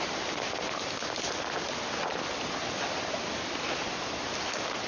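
Footsteps crunching on loose stones and dry leaf litter, a handful of uneven steps with the loudest about two seconds in and again near the end, over a steady background hiss.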